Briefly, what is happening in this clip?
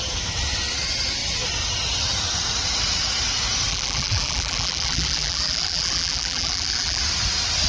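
A 12-volt cordless polisher running steadily.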